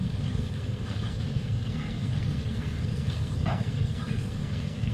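Beef kofta meatballs frying in hot oil in a small pan, a steady bubbling sizzle, with a few brief scrapes of a metal slotted spoon in the pan as the meatballs are lifted out.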